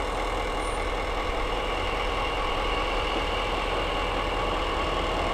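An engine idling steadily, a constant low hum with a few faint higher whining tones over it.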